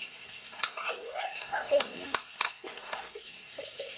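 Plastic toy train pieces clicking and clattering as they are handled, with a few short whining vocal sounds in between.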